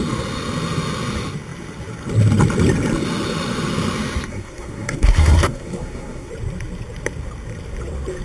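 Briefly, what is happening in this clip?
Scuba diver's breathing heard through an underwater camera housing.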